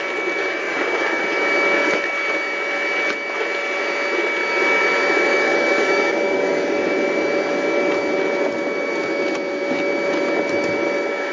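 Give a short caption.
CleanMate QQ-2 robot vacuum running, heard close up from on top of the machine: a steady whine of its suction fan and brush motors over a rushing noise.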